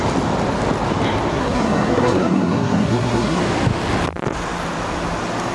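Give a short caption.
Steady roaring hiss of an outdoor propane burner running on high under the pan.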